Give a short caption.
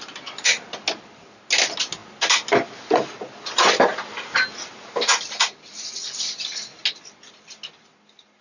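Irregular sharp clicks and knocks of hand work at an overhead wooden beam, a few of them loud.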